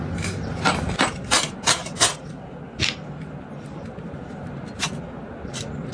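Sharp metal clicks and knocks, about half a dozen in the first half and one more near the end, as the cylinder barrel of a 110cc engine is worked loose and lifted along its studs off the piston.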